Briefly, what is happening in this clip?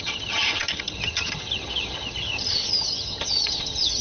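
Small birds chirping outdoors.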